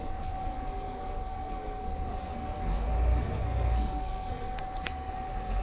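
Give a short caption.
Heuliez GX 327 city bus idling at a stop.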